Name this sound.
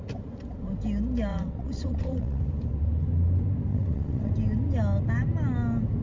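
car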